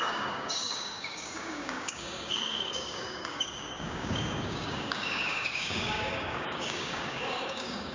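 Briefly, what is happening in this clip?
Table tennis ball being hit back and forth in rallies: short pinging knocks of the celluloid ball off the rubber bats and the table, with voices in the hall behind.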